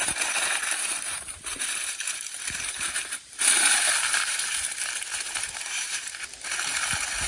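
Aluminium foil crinkling and rustling as it is folded and pressed around a whole goose by hand, with a few soft thumps near the end.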